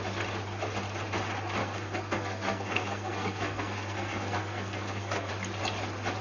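AEG Lavamat 8000 front-loading washing machine tumbling a wet load of towels and socks during its softener rinse. Water splashes and patters inside the drum over a steady low motor hum.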